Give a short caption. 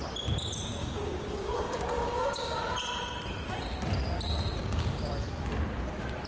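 A basketball being dribbled on a hardwood gym floor during play, with many short high-pitched sneaker squeaks from players running and cutting on the court. Everything echoes in a large hall.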